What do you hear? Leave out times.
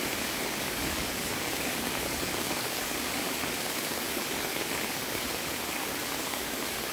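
Heavy rain pouring down with a steady, dense hiss that holds even throughout.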